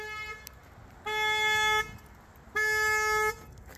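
2018 Honda Ridgeline's horn honking over and over, set off by opening the truck up. It sounds in short, even blasts of one steady pitch, about one every second and a half.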